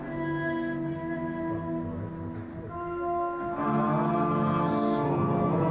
Franciscans chruch, Przemyśl, Poland - (75 BI) Prayers
Binaural recording of prayers at the door of Franciscan's Church entrance during a sermon on the first of Catholic Christmas.
Recorded with Soundman OKM on Sony PCM D-100